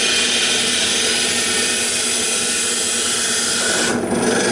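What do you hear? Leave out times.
Benchtop drill press running a hole saw through rubber sheet, cutting out discs.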